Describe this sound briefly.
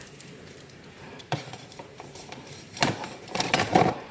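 Mostly quiet room tone.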